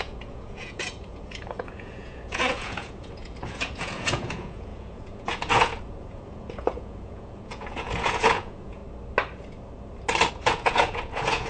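Metal tongs clinking against a plate and the air fryer basket, mixed with aluminium foil crinkling, in scattered bursts of clatter as cooked short ribs are lifted out onto the plate.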